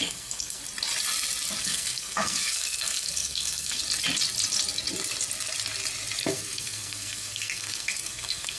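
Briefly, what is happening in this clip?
Coho salmon steak sizzling steadily in hot oil in a non-stick frying pan.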